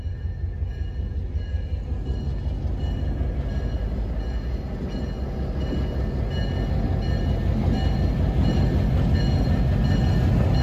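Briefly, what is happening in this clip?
Diesel locomotive hauling passenger cars past.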